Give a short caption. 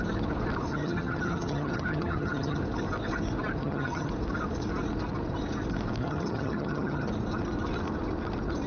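Steady road and engine noise inside a Kia Carens cabin, cruising at highway speed, with a low hum running underneath.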